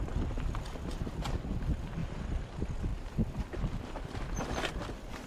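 Wind rushing over the microphone with a rattle of short knocks from riding fast downhill over rough ground, a sharper clack about one and a half seconds in and again near the end.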